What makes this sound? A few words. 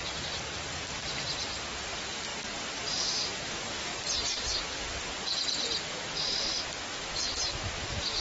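bird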